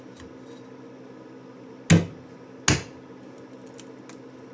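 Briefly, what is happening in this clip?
A kitchen knife chopping into the thick husk of a young coconut, seven sharp strikes: three in quick succession.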